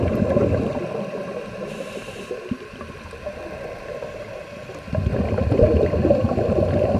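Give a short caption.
Scuba regulator exhaust bubbles gurgling underwater from a diver's exhalations.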